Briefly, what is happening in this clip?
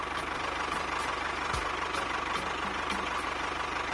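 Mini tractor's engine running steadily, a dense mechanical drone with a light, regular ticking.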